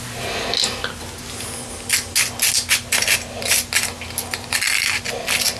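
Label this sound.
glassware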